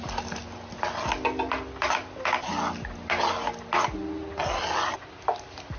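Kitchen knife chopping through a firm vegetable onto a plastic cutting board in a string of sharp knocks. Then a wooden spatula scrapes the chopped pieces off the board into a pan of broth, in two longer scrapes.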